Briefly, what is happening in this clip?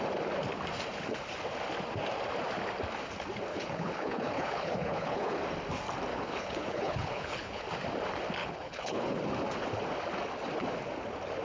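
A herd of African bush elephants splashing and wading in a shallow waterhole. The water sloshes continuously, broken by frequent short, sharp splashes as the animals move and roll.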